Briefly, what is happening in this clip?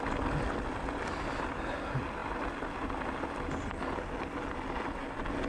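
Bicycle tyres rolling over a loose gravel dirt road, giving a steady rumble of tyre and road noise.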